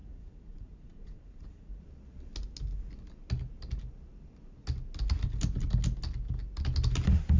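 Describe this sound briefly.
Typing on a computer keyboard.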